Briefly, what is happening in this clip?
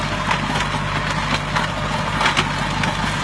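Tractor engine running steadily under load, driving an AgroTIGER Crusher 1300 stone crusher whose rotor cracks and grinds stones in the soil, with many sharp cracks over the engine hum.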